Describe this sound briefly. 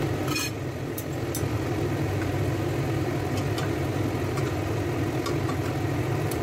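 Steady low hum under light metal taps of a fork and spoon against a frying pan as pastries are turned in hot oil.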